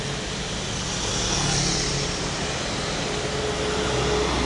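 Road traffic going by: the steady rumble of passing cars, vans and motorcycles, with a single engine hum standing out for about a second near the end.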